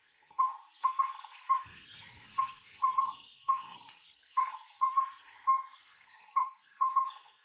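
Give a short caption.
Collared owlet (collared pygmy owl) calling: mellow, whistled single-pitched hoots repeated over and over in quick runs of a few notes with short gaps between them. A faint, steady insect-like trill runs high above.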